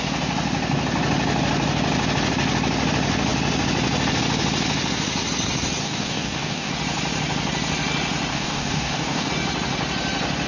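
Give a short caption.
Homemade bandsaw sawmill running, its blade cutting lengthwise through a teak log over the steady hum of the machine's motor.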